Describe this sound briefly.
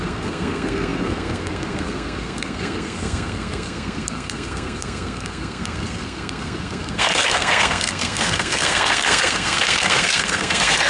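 Open cooking fire of wood and dry palm fronds crackling under a wok, with two louder spells of dense crackling.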